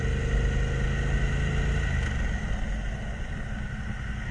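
Motorcycle engine running under heavy wind rumble on the microphone; the engine's hum fades about two seconds in, leaving a steady low rumble of wind and road.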